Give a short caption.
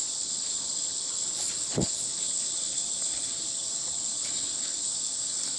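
Steady high-pitched chirring of insects.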